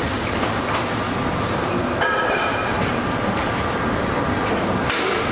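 Steady rushing noise of a busy professional kitchen, loud and even, with a few faint clicks and clinks.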